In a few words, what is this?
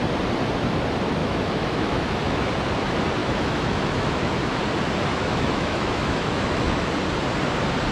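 waterfall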